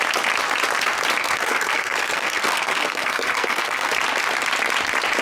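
Studio audience applauding: a dense, even clatter of many hands clapping.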